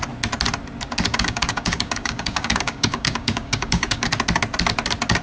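Fast typing on a keyboard: a rapid, irregular run of sharp key clicks, roughly eight a second, that stops just before the end.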